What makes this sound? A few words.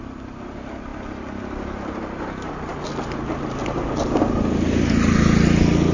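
motor scooter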